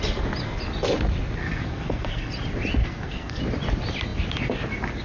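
Small birds chirping here and there, short scattered calls, with a few sharp clicks or taps over a steady low rumble.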